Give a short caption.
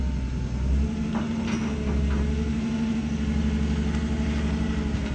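Forklift engine running, revving up and dropping back several times as the forklift maneuvers.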